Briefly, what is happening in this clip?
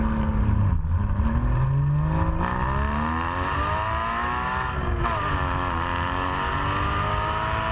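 Exhaust of a 2015 Porsche Boxster Spyder's 3.8-litre flat-six, heard close to the twin tailpipes, pulling hard through the gears: the pitch climbs in long rising sweeps and drops back at each gear change.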